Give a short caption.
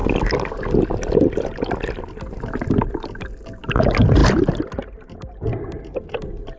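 Water rushing and bubbling against an underwater camera as a skin diver swims, coming in uneven surges.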